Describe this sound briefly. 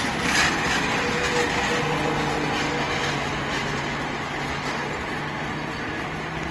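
Freight wagons rolling past close by: steel wheels rumbling on the rails, with occasional sharp clicks.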